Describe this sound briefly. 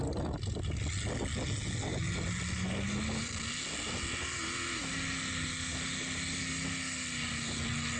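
Mud-bog pickup trucks' engines under hard throttle as they run through a mud pit.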